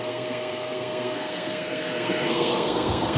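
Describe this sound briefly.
Shark Navigator upright vacuum running with a steady motor whine over a rush of air.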